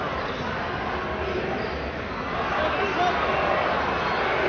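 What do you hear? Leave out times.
Arena crowd din at a basketball game, with a basketball being dribbled on the hardwood court and scattered voices from the stands.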